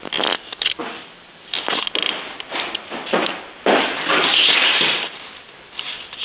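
Rustling and clicking handling noise from a handheld camera being moved around, with irregular small clicks and a longer rubbing rustle about four seconds in.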